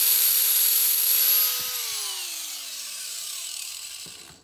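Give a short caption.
A power cutting wheel starts suddenly and runs at a steady high whine with a loud hiss while cutting through the outer housing of a throttle cable.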